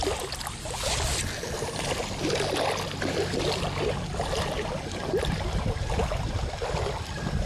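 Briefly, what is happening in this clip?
Wind rumbling and buffeting on the microphone, with small waves lapping over it.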